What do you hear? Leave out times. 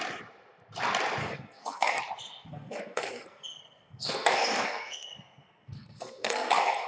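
Squash rally.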